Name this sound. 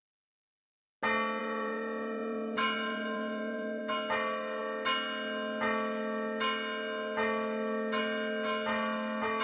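bell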